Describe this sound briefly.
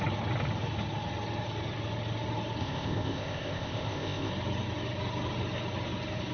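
Motorcycle engine of a tricycle running steadily on the move, heard from inside the sidecar: a low drone with a faint whine that rises and falls gently.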